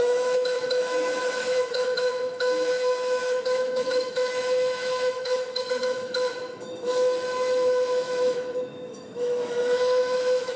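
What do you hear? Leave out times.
A coal-fired narrow-gauge steam locomotive blows its steam whistle on one steady note.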